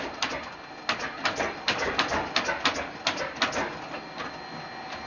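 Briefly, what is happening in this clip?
Il-14's ASh-82T radial engine being turned over slowly by its starter without catching.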